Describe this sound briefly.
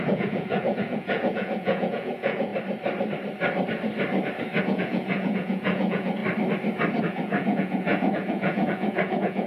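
Caprotti-valve-geared BR Standard Class 5 steam locomotive working hard with a train: a fast, steady rhythm of sharp exhaust beats, with the coaches' wheels clattering over rail joints.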